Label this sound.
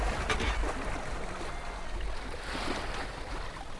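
ocean water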